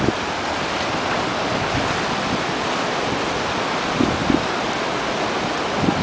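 Steady rush of wind and shallow sea water, with a few short splashes of a dog wading through the water, the first right at the start, a pair about four seconds in and more near the end.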